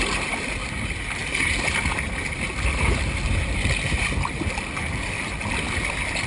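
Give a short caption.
Choppy water splashing and slapping against a kayak's hull as it is paddled through small waves, over a steady low rumble of wind on the microphone.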